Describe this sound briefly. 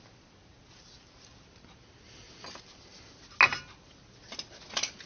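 Metal clinks, knocks and scrapes from a brake caliper and a screw-type piston-retraction tool being handled and fitted.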